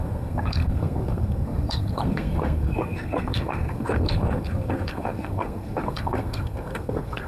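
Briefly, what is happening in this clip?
A person chewing and crunching food close to a clip-on microphone, with many short, sharp crunchy clicks throughout.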